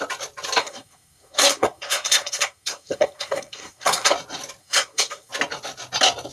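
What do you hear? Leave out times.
Irregular runs of metallic clicking and rattling as hands work on a mini bike's jackshaft and chain drive, in short clusters with brief pauses between them.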